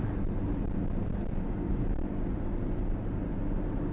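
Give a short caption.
Car engine and road noise heard from inside the cabin while driving: a steady low drone whose engine note shifts a few times as the speed changes.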